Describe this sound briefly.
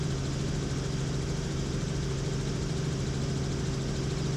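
Helicopter in steady flight.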